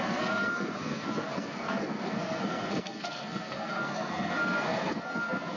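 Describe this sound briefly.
Diesel engines of a wheel loader and dump trucks running under load while pushing and tipping rock, with scattered knocks of rock.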